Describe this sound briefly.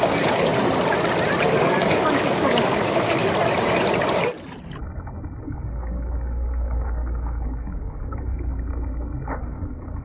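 Shallow river rushing over rocks in a steady wash of water.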